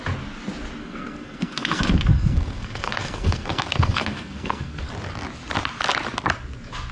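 Stand-up pouch of dog training treats crinkling and rustling in irregular bursts as it is handled. It picks up about one and a half seconds in.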